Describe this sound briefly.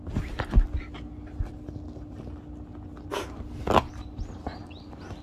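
A small white curly-coated dog moving right up against the phone. Its fur and body brush and knock the microphone.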